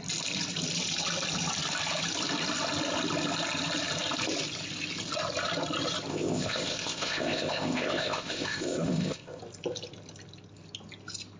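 Kitchen tap running into a stainless steel bowl while hands rinse soaked soy protein pieces under the stream, until the water runs clear. The tap cuts off about nine and a half seconds in, and faint splashing and dripping follow as the wet pieces are handled in the bowl.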